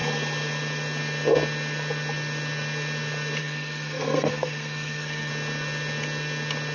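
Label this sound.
underwater hum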